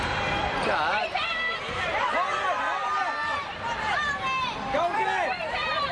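Sounds of a junior basketball game on a hardwood court in a large hall: the ball bouncing and many short, high sneaker squeaks as players cut and stop, over spectators' voices.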